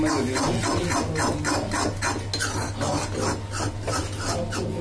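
Steel spoon scraping around a pan while stirring thick cooked instant noodles. It makes about four scraping strokes a second, which turn softer and less regular after about two seconds.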